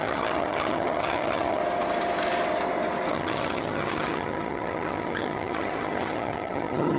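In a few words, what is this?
RC truck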